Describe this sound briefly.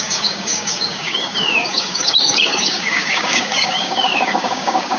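Red-whiskered bulbul singing.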